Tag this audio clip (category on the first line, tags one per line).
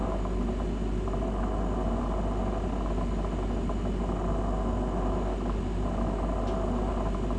Sound effects > Other mechanisms, engines, machines
Machine
low-frequency
Working
refrigerator